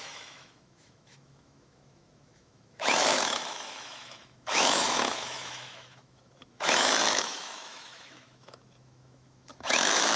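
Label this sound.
hammer drill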